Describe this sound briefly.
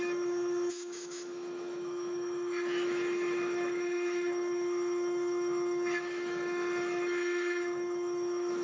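CNC router spindle running with a steady high whine while its bit engraves into MDF. The sound dips briefly.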